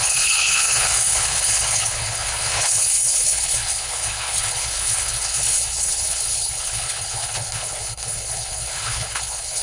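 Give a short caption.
Kitchen cooking sounds.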